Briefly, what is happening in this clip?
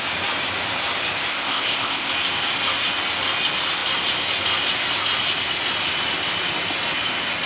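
Märklin model trains running on the layout.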